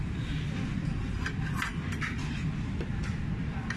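Restaurant room noise: a steady low rumble with a few brief, sharper noises scattered through it.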